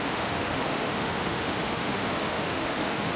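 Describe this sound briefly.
Barron Falls in full flood: a huge volume of floodwater pouring over the falls, heard as a loud, steady, unbroken rush.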